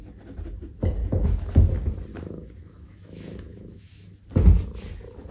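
Domestic cat purring, a low pulsing rumble, with soft thumps and fabric rustling as a hand scratches at the upholstered chair back and the cat paws at it. The loudest thumps come about a second in and again about four seconds in.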